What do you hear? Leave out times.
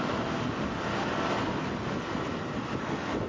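Engine-driven hydraulic power unit for the rescue tools running steadily: an even, noisy drone with no sharp impacts.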